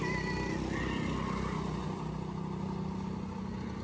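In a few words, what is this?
go-kart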